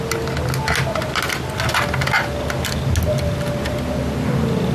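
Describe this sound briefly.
Sharp little clicks and taps of a 1/24-scale diecast model car being handled, its opening door and tailgate being worked by hand.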